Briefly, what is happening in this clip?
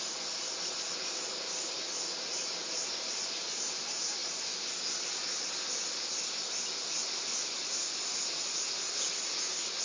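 Insects chirping in a rapid, pulsing high-pitched trill over a steady background hiss.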